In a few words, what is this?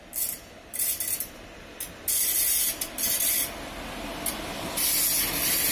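passing train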